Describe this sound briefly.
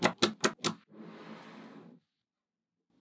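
Magnetic balls clicking as blocks of them are snapped onto a magnet-ball wall.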